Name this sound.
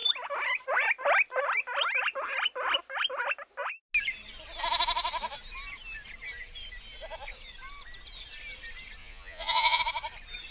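guinea pig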